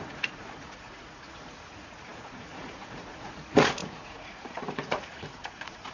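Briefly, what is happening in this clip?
Mazda Miata soft top and its folding frame being pushed and worked by hand, creaking.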